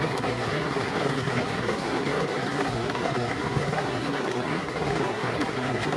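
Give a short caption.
Heavy rain falling steadily, a constant dense rushing noise with no separate claps.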